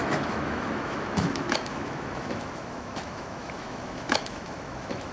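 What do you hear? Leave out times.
Outdoor background noise that slowly fades, with a few scattered light clicks and knocks.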